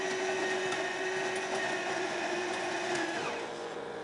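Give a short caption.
Krups fully automatic espresso machine's built-in grinder motor running steadily with a whine.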